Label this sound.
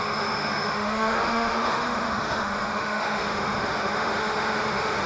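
drone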